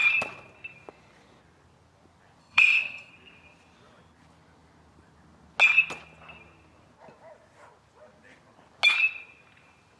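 Metal baseball bat hitting pitched balls in batting practice: four sharp pings with a short ring, about three seconds apart.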